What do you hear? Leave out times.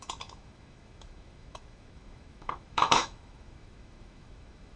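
Light metallic clicks of a small wrench and nut against a chrome-plated steel mirror cup as the retaining nut is worked loose.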